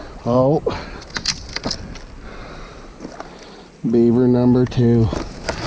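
Boots wading through shallow pond water, with steady sloshing and a few sharp clicks or splashes about half a second in. A man's voice makes short wordless sounds near the start and twice near the end.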